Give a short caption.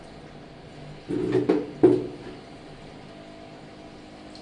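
Water being let into a Samraksha instant electric geyser from the tap and running through it and its hoses.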